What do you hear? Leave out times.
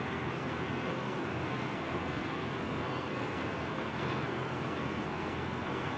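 Swaraj 8100 combine harvester's diesel engine running steadily at idle.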